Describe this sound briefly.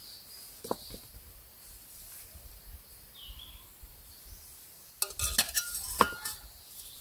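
Camping cookset pots and a burner stand clinking and clattering as they are handled and fitted together: scattered light clicks.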